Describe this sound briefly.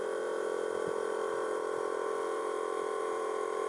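Electric air-suspension compressor running with a steady, not-at-all-quiet drone as it charges the air tank and lifts the air bags. It is wired straight to power rather than to its pressure sensor, so it runs without cutting out.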